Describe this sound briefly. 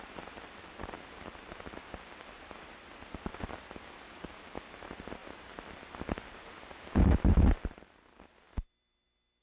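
Crackling hiss and scattered clicks of a worn archival film soundtrack.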